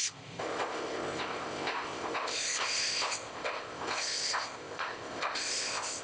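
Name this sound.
grinding wheel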